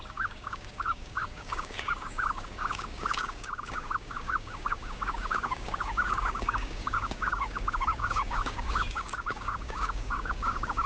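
Newly hatched ostrich chicks peeping, a rapid run of short, squeaky calls, several a second, without a break.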